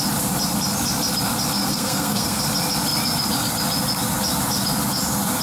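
Crickets chirping in short, evenly repeated pulses, about three or four a second, over a low steady hum.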